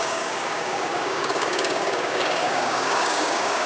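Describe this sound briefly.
Steady street background noise with a few faint clicks.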